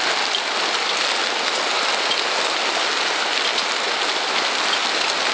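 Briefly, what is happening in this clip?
Heavy hail mixed with rain pelting down: a steady, dense hiss made of countless tiny impacts.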